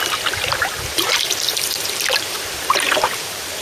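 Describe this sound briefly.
Canoe paddle dipping and pulling through calm water. Small irregular splashes and drips come off the blade, with a light trickle of water between strokes.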